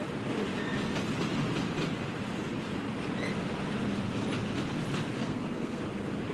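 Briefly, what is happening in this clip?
Double-stack intermodal well cars rolling past: a steady rumble and clatter of steel wheels on rail, with faint scattered high ticks.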